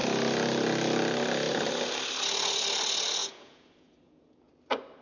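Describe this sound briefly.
Handheld power tool running in two long bursts.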